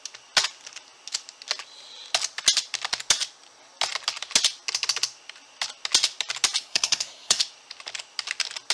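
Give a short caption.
Typing on a computer keyboard: runs of sharp, loud key clicks in quick bursts, broken by short pauses.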